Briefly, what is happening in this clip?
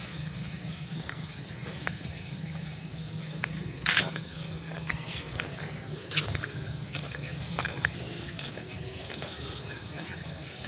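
Steady high-pitched chorus of insects, with a few sharp clicks scattered through it.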